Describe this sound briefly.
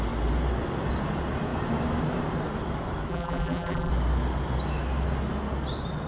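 Outdoor ambience.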